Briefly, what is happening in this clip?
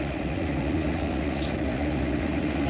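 State Railway of Thailand Sprinter diesel multiple unit approaching along the platform track, a steady low rumble growing gradually louder as it nears.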